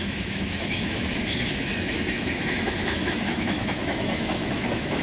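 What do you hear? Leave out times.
Freight cars (covered hoppers and tank cars) rolling past at speed: a steady, loud rumble and rattle of steel wheels on the rails.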